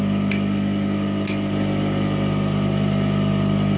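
Industrial sewing machine's motor humming steadily while switched on but not stitching, with two sharp clicks about a second apart.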